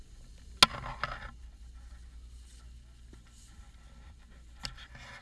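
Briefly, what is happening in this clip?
Low wind rumble on a pole-mounted action camera's microphone.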